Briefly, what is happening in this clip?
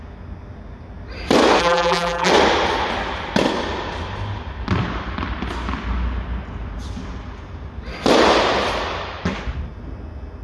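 Tennis balls struck hard by rackets and bouncing on the court, each hit a sharp crack that echoes through a large indoor tennis hall. Three short bursts of play, each a few strikes and bounces, with quiet gaps between points.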